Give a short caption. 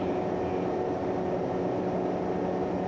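Steady mechanical hum with a low even tone.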